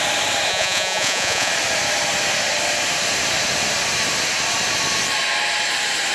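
Steady, loud rushing noise with no distinct bangs or pops.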